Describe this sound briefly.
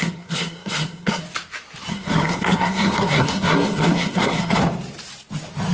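Farrier's rasp filing a horse's hoof in rapid rasping strokes.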